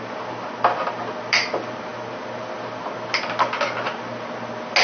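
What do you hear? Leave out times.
Side cutters snipping the tails off plastic zip ties.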